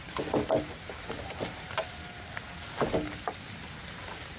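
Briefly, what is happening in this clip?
Irregular knocks and taps with short stretches of rustling.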